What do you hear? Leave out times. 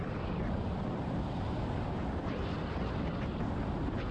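Wind buffeting a helmet-mounted microphone while riding an electric scooter: a loud, steady rush with no distinct tones.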